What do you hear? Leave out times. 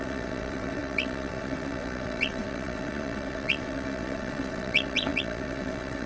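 Hatching chicks peeping from inside their eggs.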